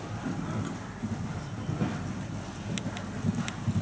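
A show-jumping horse cantering on the sand footing of an indoor arena, its hoofbeats coming as soft, repeated low thuds.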